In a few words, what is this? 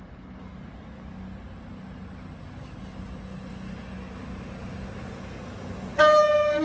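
train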